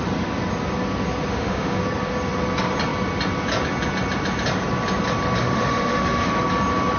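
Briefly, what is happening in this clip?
Automatic horizontal hydraulic baler running: a steady machine hum, with a few sharp clanks and a higher whine that comes and goes.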